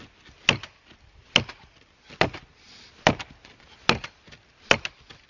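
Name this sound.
axe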